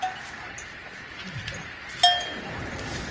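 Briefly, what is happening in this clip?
Bells hung on the necks of grazing cattle, clanking irregularly as the animals move their heads to feed. They come as quick clusters of metallic clanks with a short ringing tone.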